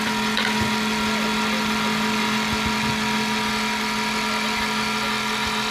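A steady, engine-like mechanical hum, with a brief sharp clack about half a second in.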